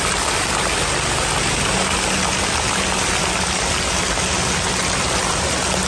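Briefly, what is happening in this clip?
Water spraying and splashing steadily onto the ground in a water play area, an even rush of splashes.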